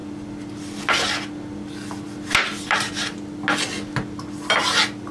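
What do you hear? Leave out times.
Kitchen knife dicing a tomato on a wooden cutting board: a run of chops and sharp knocks of the blade on the board.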